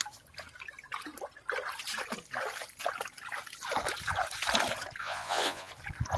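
Shallow muddy water sloshing, trickling and splashing irregularly as people wade through it.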